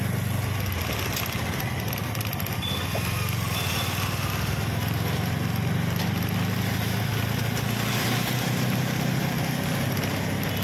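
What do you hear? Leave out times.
Auto rickshaw's small engine running as it drives along a city street, a steady low drone that eases off a couple of times, amid passing motorbike and scooter traffic.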